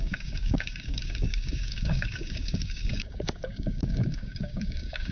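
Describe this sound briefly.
Muffled underwater water noise and gurgling picked up by a submerged action camera.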